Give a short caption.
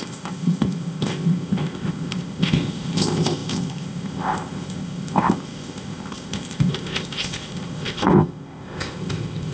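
Light metallic clicks and clinks of drum-brake springs and shoe hardware being handled and hooked onto the backing plate, scattered irregularly over a steady low hum.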